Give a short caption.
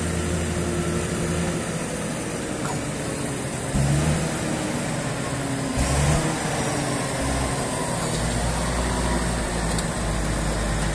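Boom truck's diesel engine running steadily to drive the hydraulic knuckle-boom crane, its note shifting as the boom is worked.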